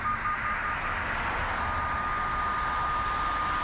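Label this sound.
pipe locator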